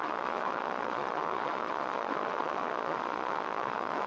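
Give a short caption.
River water rushing steadily over rocks in shallow rapids.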